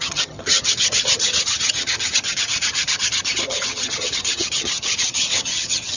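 Rapid, even back-and-forth rubbing as a cloth is worked by hand over the surface of the Black Stone inside its silver frame. It starts in earnest just under a second in and runs without a break, with two small clicks around the two-second mark.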